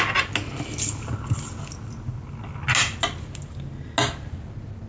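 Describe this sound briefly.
Light taps, clicks and a short rustle of hand-handled crafting things on a cutting mat as a paper card is turned around and a glue bottle is handled.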